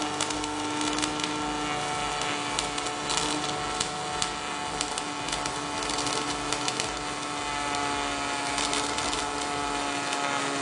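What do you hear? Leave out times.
Welding arc crackling and spitting sparks, with many irregular snaps over a steady hum.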